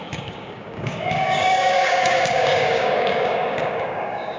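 Volleyballs being hit and bouncing on a gym floor, a few sharp knocks. About a second in, a person's long drawn-out call sets in and slowly falls in pitch over a couple of seconds; it is the loudest sound here.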